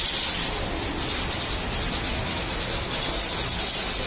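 Crayon rubbing on paper in faint, repeated colouring strokes, with a soft scratchy hiss that comes and goes.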